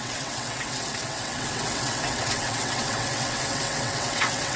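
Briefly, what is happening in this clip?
Spice-crusted salmon fillets sizzling steadily in oil in a frying pan.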